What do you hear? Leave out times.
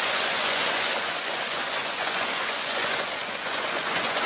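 Torrential rain pouring down in a violent thunderstorm, a dense steady hiss that swells a little with the gusts.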